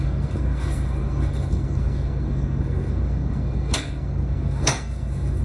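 Three sharp clicks of golf balls being struck, about a second apart; the last is the golfer's own iron hitting the ball off the range mat. A steady low hum runs underneath.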